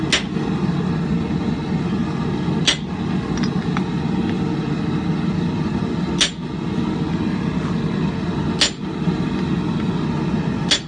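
Hammer blows on the head of a handled hammer-eye punch, driving it into a hot bar of mild steel on the anvil to punch an eye: five sharp strikes, two to three seconds apart, over a steady low rumble.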